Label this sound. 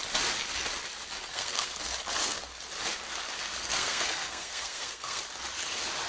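packaging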